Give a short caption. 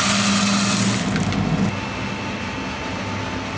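Coffee roaster's cooling tray running: the stirring arms sweep freshly roasted beans round the perforated tray, the beans swishing and rattling over a steady motor and cooling-fan hum.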